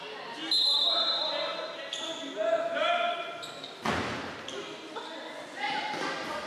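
Players shouting to each other in a large gym hall, with one loud hit on the giant kin-ball about three and a half seconds in that rings in the hall.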